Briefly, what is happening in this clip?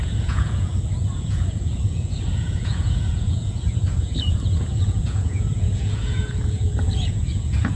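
Outdoor waterside ambience: scattered short bird chirps and calls over a steady low rumble.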